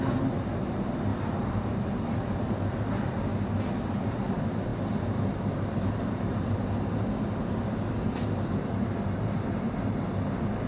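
Biesse Rover A CNC machining centre running, heard from inside its enclosure: a steady, loud mechanical noise with a low hum, with three brief faint high hisses along the way.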